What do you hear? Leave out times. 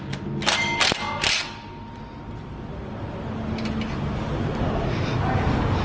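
Cordless impact wrench running against a seized exhaust flange bolt.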